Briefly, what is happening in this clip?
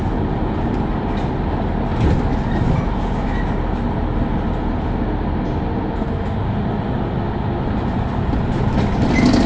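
Mercedes-Benz Citaro city bus driving, heard from inside: a steady low rumble of engine and road noise.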